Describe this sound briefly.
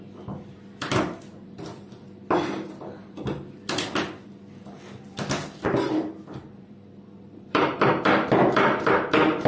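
Knife chopping garlic cloves on a wooden cutting board.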